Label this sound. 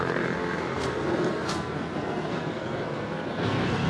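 train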